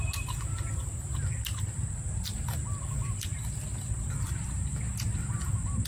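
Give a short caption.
A person chewing crisp green mango.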